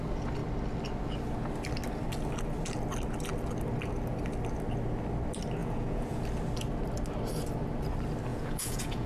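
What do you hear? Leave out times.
Close-miked chewing of king crab meat, with scattered sharp clicks and cracks of crab shell and fork being handled.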